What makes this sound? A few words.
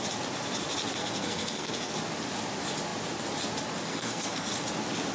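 rustling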